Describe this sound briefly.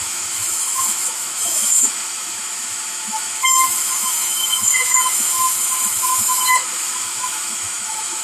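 Sawmill band saw running and ripping a plank.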